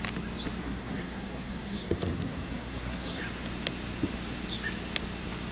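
Bird chirps outdoors: short, falling calls about once a second, over a steady low hum.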